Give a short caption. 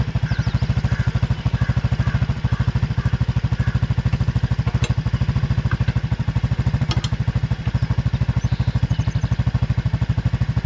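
ATV engine running as the machine drags a box-blade implement through packed sandy soil.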